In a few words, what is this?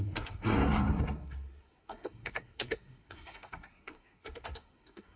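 computer keyboard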